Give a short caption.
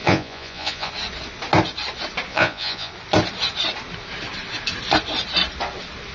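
Cleaver chopping a catfish into pieces on a wooden chopping board.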